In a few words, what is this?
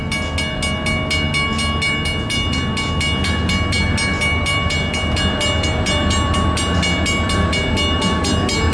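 train horn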